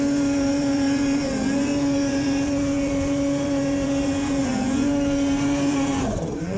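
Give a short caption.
Snowmobile engine revving up and down several times.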